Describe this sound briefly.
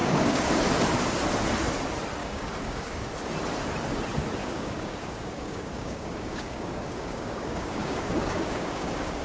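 Sea waves washing ashore.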